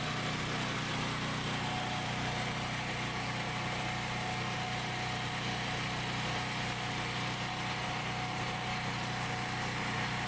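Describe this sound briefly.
Westinghouse WGen7500 portable generator's single-cylinder four-stroke engine running steadily at a constant speed.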